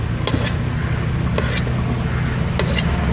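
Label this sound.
knife chopping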